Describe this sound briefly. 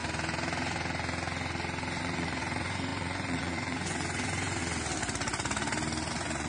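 Petrol walk-behind lawn mower's single-cylinder engine running steadily while cutting grass, its pitch wavering slightly a couple of times.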